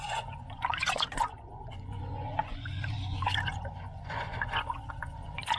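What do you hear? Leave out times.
Water trickling and dripping in irregular small splashes over a faint low hum.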